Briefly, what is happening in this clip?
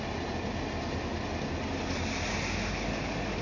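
Passenger train running on the line, heard from an open carriage window: wheels clattering over the rail joints under a steady low rumble.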